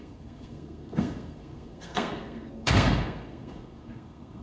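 Old 1953 Chevy pickup's steel cab door being shut: two lighter knocks, then one loud slam just before three seconds in.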